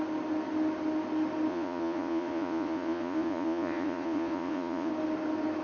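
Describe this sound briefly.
HP 8568A spectrum analyzer switched on: its cooling fan starts abruptly and runs with a steady hum and a rush of air.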